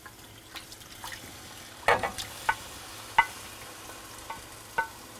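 Raw shrimp and beer marinade pushed with a wooden spoon from a baking dish into a hot sauté pan of leeks. There is a soft sizzle, with a few knocks and scrapes of the spoon on the dish, the loudest about one and a half seconds in.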